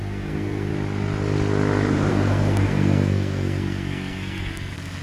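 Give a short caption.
An engine passing by.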